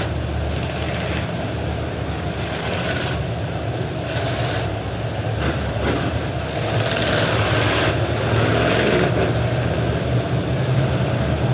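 Several Midwest Modified dirt-track race cars' engines running at slow caution speed as the field circles the oval, the sound swelling and fading as cars pass, loudest about seven and a half to nine and a half seconds in.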